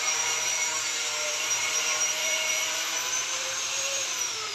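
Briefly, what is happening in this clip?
Handheld angle grinder with a cutting disc running and cutting through a thin PVC wall panel, its whine dipping and rising in pitch as the disc takes the load.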